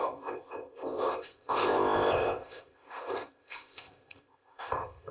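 Handling noise: irregular rubbing and scraping in several short bursts, the longest and loudest about one and a half to two and a half seconds in, as the phone and the coffee mug are moved about in the hand.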